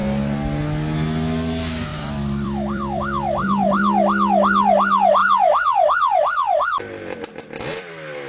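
Motorcycle engine running and revving, its pitch gliding up and down. From about two and a half seconds in, a fast siren-like warble swings up and down about two and a half times a second and cuts off suddenly about six and a half seconds in, followed by more engine revving with sharp clicks.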